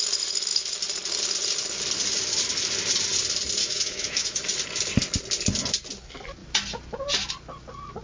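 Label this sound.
pouring feed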